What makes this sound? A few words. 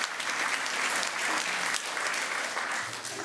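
applause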